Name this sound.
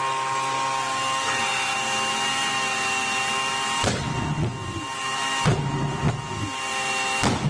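pulse jet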